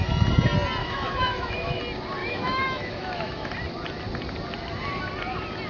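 Many overlapping high-pitched voices of young spectators calling out and chattering at once, with no clear words.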